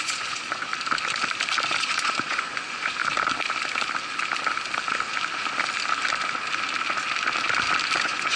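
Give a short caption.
Mountain bike ridden quickly along a dirt forest trail: continuous tyre and drivetrain noise with frequent rattles and knocks from the bike over bumps.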